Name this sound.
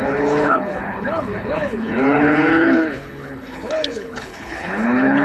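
calf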